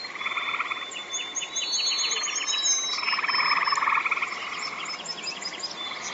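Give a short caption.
Frogs calling in a chorus.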